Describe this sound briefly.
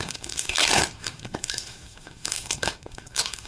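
The foil wrapper of a Bowman Heritage baseball card pack being torn open and crinkled as the cards are slid out, in irregular rips and rustles.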